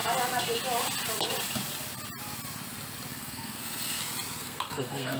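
Veg manchurian balls sizzling in a large wok as a long ladle stirs them, with steam rising off the pan. The ladle knocks sharply against the wok twice, about a second in and near the end.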